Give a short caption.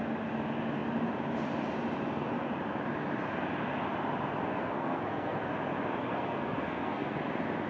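Jet engines of a Boeing 737 airliner taxiing.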